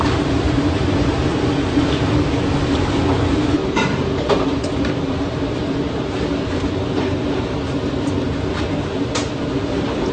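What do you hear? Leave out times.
Kitchen work sounds: a steady hum under scattered clicks and knocks of a plastic spatula and a knife against a steel bowl and a raw chicken being stuffed with rice.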